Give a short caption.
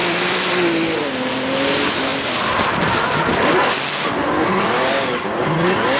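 A performance car's engine revving up and down over and over, with tyres squealing under hard driving such as drifting.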